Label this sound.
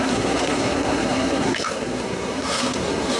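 plastic parts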